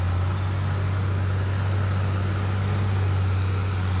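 Heavy diesel engine of logging equipment running at a steady speed, a constant low drone.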